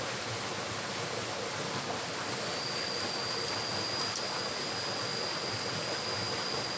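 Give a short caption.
Steady rush of flowing water from a small stream.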